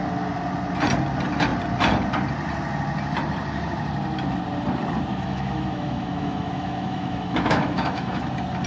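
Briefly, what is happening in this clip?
Hitachi EX200 long-reach excavator's diesel engine running steadily, its pitch wavering as the arm works, with occasional sharp knocks from the bucket and arm digging the ditch bank.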